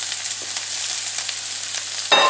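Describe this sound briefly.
Chopped onion frying in hot olive oil in a nonstick pan: a steady sizzle.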